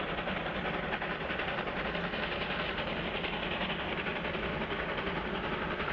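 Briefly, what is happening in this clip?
Double-headed R class Hudson steam locomotives passing close at speed: a dense, loud rush of exhaust beats and running gear.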